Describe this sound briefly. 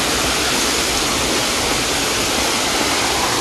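Soldier Creek cascading over boulders in a small waterfall: a steady, unbroken rush of falling water.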